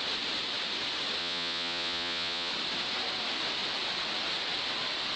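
Flash-flood water rushing and churning down a street in a downpour: a loud, steady, even rush of water.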